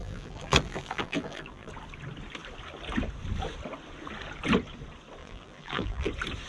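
A small open boat on the sea: water moving against the hull, with scattered knocks of gear against the boat, two sharper ones about half a second in and about four and a half seconds in.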